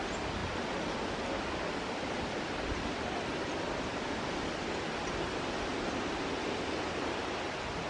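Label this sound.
waterfall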